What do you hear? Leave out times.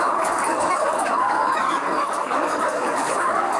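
A large flock of caged laying hens clucking, many calls overlapping into a continuous chatter.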